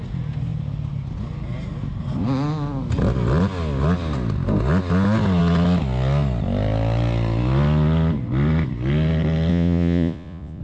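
Enduro dirt bike engine idling, then from about two seconds in revved hard in quick rising and falling blips, with the note held high for stretches, before dropping away abruptly near the end.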